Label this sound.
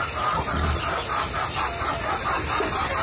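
chicken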